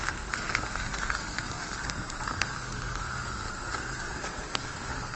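Wood fire in a small metal firebox crackling faintly, with irregular small pops and ticks.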